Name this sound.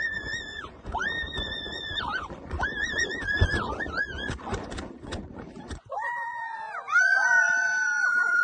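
cries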